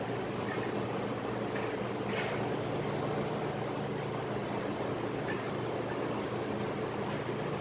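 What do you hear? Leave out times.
Steady low hum of running machinery, with sharp knocks from handling on steel scaffolding.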